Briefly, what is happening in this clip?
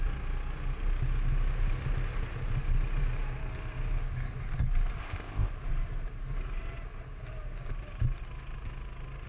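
Go-kart engine heard from onboard, its pitch rising and falling over and over as the kart speeds up on the straights and slows for the corners, over a heavy low rumble.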